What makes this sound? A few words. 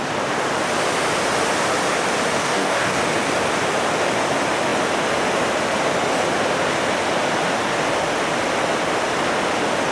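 weir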